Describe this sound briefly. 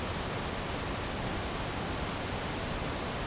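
Steady static hiss, like a television's white-noise static, cutting in at once and holding even.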